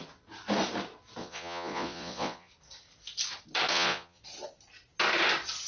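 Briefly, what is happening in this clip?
Rummaging in a kitchen cupboard: a series of sharp knocks and rattling clatter as containers are moved around and a cupboard door is opened and shut.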